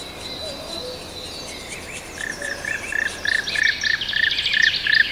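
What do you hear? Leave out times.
Black woodpecker calling.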